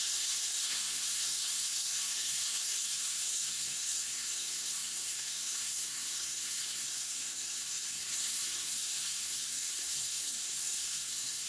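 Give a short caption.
Thinly sliced beef brisket rolls and enoki mushrooms sizzling on a hot cast-iron griddle pan: a steady, even hiss.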